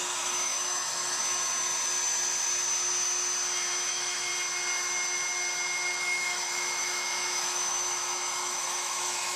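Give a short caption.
Router on a home-built CNC machine running steadily while it mills away the waste wood of an inlay plug, a constant whine mixed with cutting noise.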